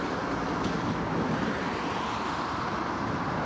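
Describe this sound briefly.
Class 37 diesel locomotives idling with a steady hum.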